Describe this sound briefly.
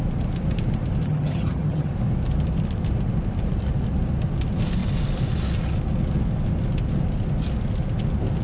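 Car driving on a wet road, heard from inside the cabin: steady low rumble of tyres and engine, with scattered faint ticks.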